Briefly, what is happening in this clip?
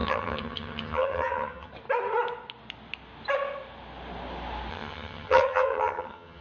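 A dog giving short, high-pitched calls, about five of them spread out.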